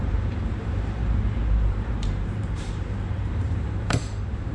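Steady low background rumble, like traffic or room noise, with a sharp click about four seconds in.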